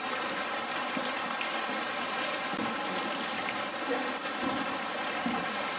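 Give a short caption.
Steady artificial rain from an installation's sprinkler system pattering on a corrugated metal roof and splashing into water.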